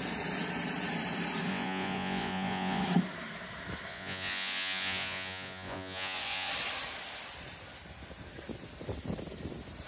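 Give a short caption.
GWR 5600 Class 0-6-2T steam tank locomotive starting away from a standstill.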